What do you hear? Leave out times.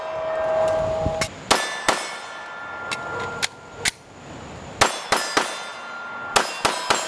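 Glock Gen 5 9mm pistol fired in quick strings of several shots each, with short pauses between strings, and a metallic ringing clang lingering after the shots.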